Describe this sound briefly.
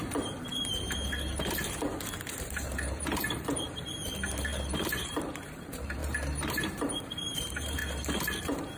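Automatic tea-bag packing machine running, its cycle making a steady rhythm of sharp clicks over a pulsing hum, with short high squeaks.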